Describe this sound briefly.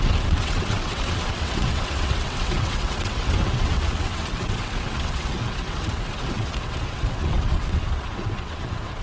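Heavy rain hitting a car's roof and windshield, heard from inside the moving car: a steady hiss over a low rumble of wet-road tyre noise.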